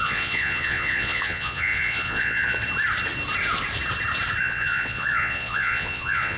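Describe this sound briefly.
Birds singing, short chirping phrases repeated with brief pauses, over a continuous high-pitched insect drone.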